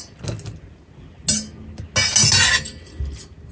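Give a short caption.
Metal utensil clinking and scraping against a copper saucepan and a ceramic plate while cooked fettuccine is lifted out and laid on the plate. It comes as a string of separate short clinks and clatters, some with a brief metallic ring.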